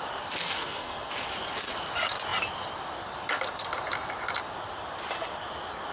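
Camp stove burner hissing steadily while metal camp pots and their wire handles clink and clatter against the stove's steel grate as they are set on the burners, with several sharp knocks about two and three and a half seconds in.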